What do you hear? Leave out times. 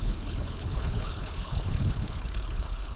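Wind rumbling on the microphone of a camera on a moving bicycle, with road noise from the tyres on asphalt.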